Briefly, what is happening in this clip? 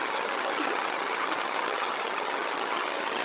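Fast current of the Firehole River rushing steadily close up, with no change in level.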